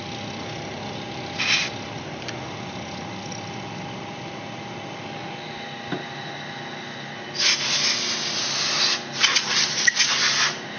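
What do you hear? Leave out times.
Vertical milling machine running with a steady spindle hum while an end mill cuts a slot in a bronze crank arm.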